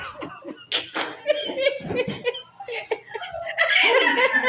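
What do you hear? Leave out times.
Several people laughing and chuckling.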